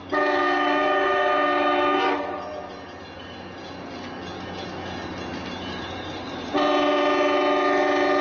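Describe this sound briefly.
CTrail diesel locomotive approaching with its passenger train and sounding its air horn in two long blasts.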